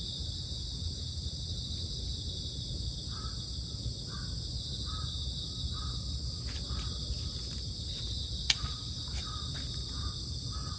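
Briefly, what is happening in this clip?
Steady, high shrilling of an insect chorus.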